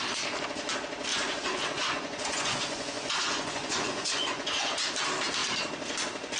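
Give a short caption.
Automatic paper tube machine for thermocouple tubes running: a dense clatter of rapid knocks and clicks over a steady hum.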